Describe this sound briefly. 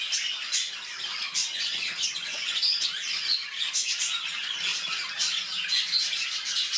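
Budgerigars chirping continuously, with many short calls overlapping.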